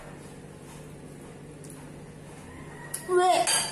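A woman gives one short, loud, strained vocal cry near the end, a choked cough-like outburst while eating.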